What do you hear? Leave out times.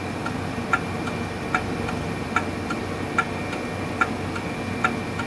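Coffee-cup gamma Stirling engine running on the heat of hot water.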